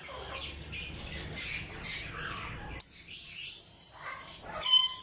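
African grey parrots making short high squeaks and chirps, with one louder pitched call near the end.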